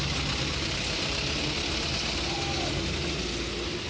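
Heavy truck's diesel engine running with a steady low drone, under a steady hiss.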